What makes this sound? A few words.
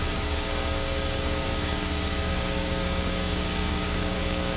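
electrical hum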